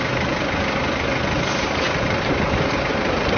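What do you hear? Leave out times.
Steady drone of idling engine machinery at a road-accident rescue, with a constant hum. A few faint clicks.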